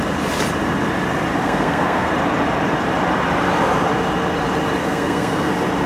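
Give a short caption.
Steady running noise of a car heard from inside the cabin: a constant low hum with hiss.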